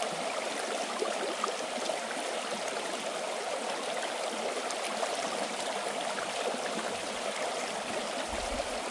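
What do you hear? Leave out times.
Stream water running steadily, an unbroken rush of flowing water.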